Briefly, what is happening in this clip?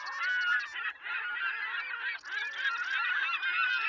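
A large flock of gulls calling over a landfill, a dense chorus of many overlapping squawks and cries.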